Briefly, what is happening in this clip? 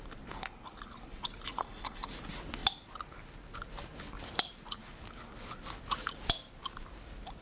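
Bubblegum being chewed and cracked close to the microphone.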